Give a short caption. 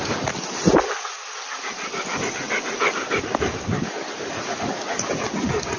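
Dogs panting close by during a walk, a steady rhythmic huffing.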